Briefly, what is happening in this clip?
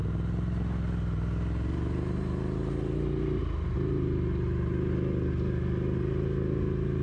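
Scrambler Ducati Desert Sled's 803 cc air-cooled L-twin engine running at steady revs.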